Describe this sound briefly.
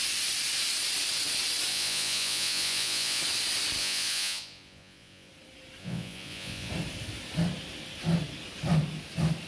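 Class 52 steam locomotive starting a train.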